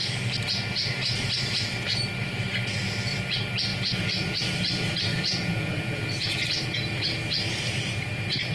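Birds calling in repeated runs of quick, short chirps, about five a second, with pauses between the runs, over a steady low hum that eases off about six seconds in.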